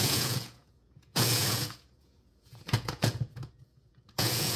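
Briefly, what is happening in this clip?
Electric mini food chopper grinding graham crackers into crumbs.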